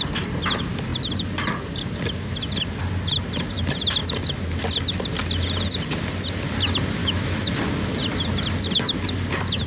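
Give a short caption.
Newly hatched chicks peeping as a flock: a continuous chorus of many overlapping high, short peeps, each sliding down in pitch.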